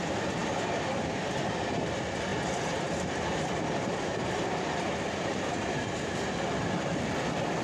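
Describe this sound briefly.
Covered freight wagons of a long goods train rolling past close by: a steady, loud rumble of steel wheels on the rails.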